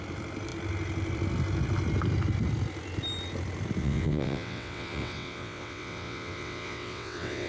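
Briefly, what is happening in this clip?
Toyota Fortuner SUV and Skoda Octavia 1.9 TDI sedan driving slowly on a rough road, their diesel engines running at low speed.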